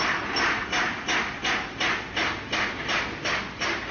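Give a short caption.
Construction-site hammering.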